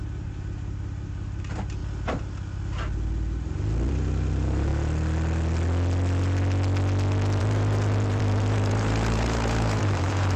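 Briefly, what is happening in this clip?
Vehicle's engine and driveline running, heard from underneath: a steady low hum with a scattered series of sharp clicks, the driveline click being chased.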